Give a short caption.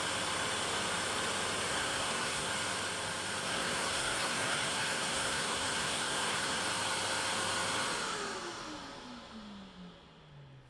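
Hegner scroll saw cutting a bevel in thin wood with a dust extractor running through its hose.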